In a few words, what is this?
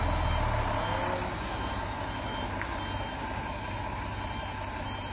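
truck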